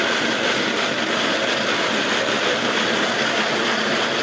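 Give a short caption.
Wooden slat mill turning steadily under a running dog: continuous mechanical noise from the slats and rollers.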